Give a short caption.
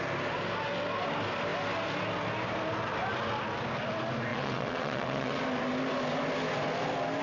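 A pack of IMCA Modified dirt-track race cars running at race speed, their V8 engines making a steady, loud mix of engine notes that waver in pitch as the cars work through the turns.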